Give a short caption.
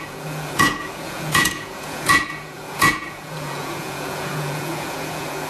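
Hand hammer striking red-hot steel on an anvil, drawing out the edge of a drawknife blade.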